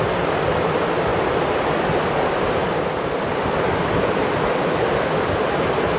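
Steady rushing of a creek, an even hiss that dies down near the end.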